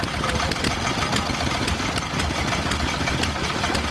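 Old stationary engine running steadily and driving a flat-belt water pump, with sharp clicks about two to three times a second over a low throb. Water splashes from the pump's outlet pipe into a metal tub.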